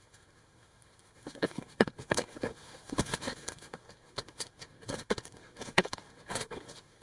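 Box cutter blade cutting through the plastic lid of a Sterilite storage tote: a string of irregular sharp cracks and clicks as the blade works through the plastic, starting about one and a half seconds in.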